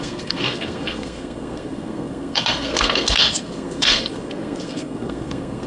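Light handling noises: a few scattered short clicks and rattles, with a louder cluster of quick clicks about two and a half to four seconds in.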